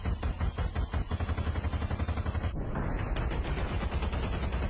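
Fast, evenly spaced percussion strokes, about eight a second, with a heavy bass beat and a bright hissing top, growing fuller about two and a half seconds in.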